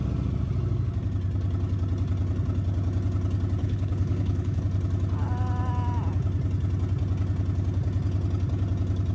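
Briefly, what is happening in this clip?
2020 Harley-Davidson Fat Boy's Milwaukee-Eight V-twin idling steadily, its exhaust loud and open with the baffles pulled out of the mufflers.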